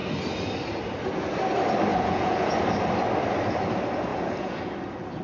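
Electric tram running past on its track: the noise of wheels and motors swells to its loudest about two seconds in and then fades away.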